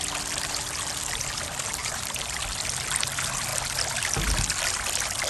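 Water splashing and trickling steadily as it spills over the scalloped edges of a three-tier stone garden fountain into the basins below. A brief low thump about four and a half seconds in.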